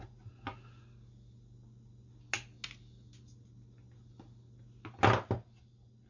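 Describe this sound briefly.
Nail clipper used as a wire cutter, snipping off component leads: a sharp snap with each cut, about nine at uneven intervals.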